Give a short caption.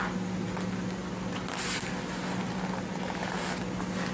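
Metal busk clasps on the front of a corset clicking as they are fastened one by one.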